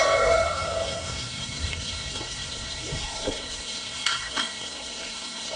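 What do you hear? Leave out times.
Food sizzling in a hot frying pan, with scattered knocks and scrapes of a utensil against the pan.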